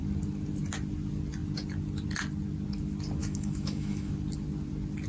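A domestic cat chewing dry kibble picked from a mash of boiled pumpkin, with scattered sharp crunches, the two loudest about a half and two seconds in, over a steady low hum.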